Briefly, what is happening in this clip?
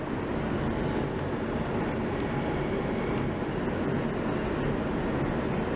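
Inside an R160B Siemens subway car running between stations: a steady loud rumble of wheels on rail.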